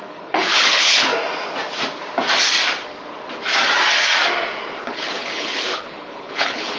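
A bare hand rubbing and smoothing wet waterproofing membrane and fiberglass mesh tape onto cement-board wall. It comes as a series of rasping strokes, roughly one a second.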